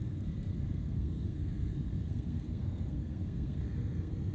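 Cabin noise of a Boeing 777-300 on final approach with flaps extended: a steady low rumble of engines and airflow.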